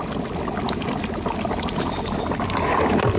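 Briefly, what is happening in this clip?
Long metal paddle stirring chunks of beef in a large steaming aluminium cooking pot: wet sloshing and scraping, with several sharp knocks of the paddle against the pot.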